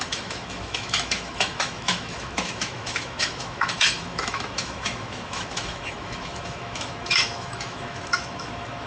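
Eating sounds: a metal fork clinking against a plate, with chewing and small mouth clicks, in a run of short sharp clicks; the loudest clinks come a little before halfway and about two-thirds of the way through.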